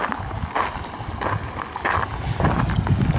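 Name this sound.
footsteps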